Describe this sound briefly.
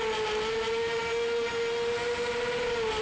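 Strider Flex 250 FPV quadcopter's brushless motors and propellers whining steadily, heard up close from the onboard camera.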